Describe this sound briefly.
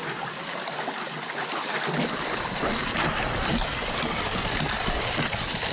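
Water splashing and sloshing as it is scooped and thrown by hand from buckets.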